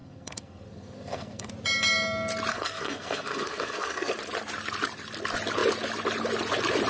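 Water sloshing and splashing as a hand scrubs a plastic toy vehicle in a basin of muddy water. About two seconds in, a short ringing bell chime sounds.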